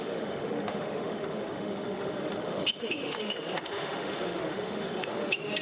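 Table tennis rally: a celluloid ball clicking sharply and irregularly off bats and table, over a steady murmur of voices in a large hall.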